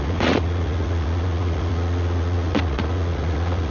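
Steady low drone of a Robinson R22 helicopter's engine and rotors in flight. A few short clicks come through, one about half a second in and two close together near the three-second mark.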